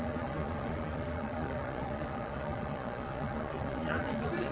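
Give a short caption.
AlterG anti-gravity treadmill running, a steady, super loud drone from the air blower that keeps its pressurized lower-body chamber inflated, together with the belt motor.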